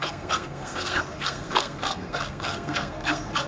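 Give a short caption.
A metal spoon scraping and pressing cooked rice porridge through a fine stainless-steel mesh sieve.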